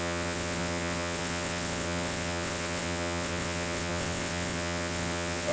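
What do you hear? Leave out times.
Small waterfall cascading over rocks into a plunge of white water: a steady, even rush.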